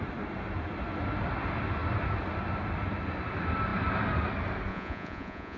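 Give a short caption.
Boeing 757-200 jet engines heard across the airfield as the airliner rolls down the runway.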